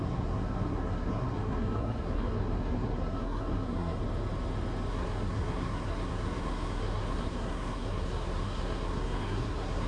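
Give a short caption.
Steady drone of a tour helicopter's turbine engine and rotor, an unbroken low throb with a faint steady whine above it.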